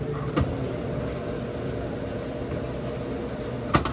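Self-serve fountain soda dispenser humming steadily, with a sharp click about half a second in and a louder click near the end.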